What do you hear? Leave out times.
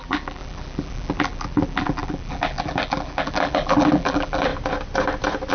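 Small screwdriver undoing the corner screws of an LED floodlight's front cover, with a run of small, irregular clicks and scratches as the bit turns and the housing is handled.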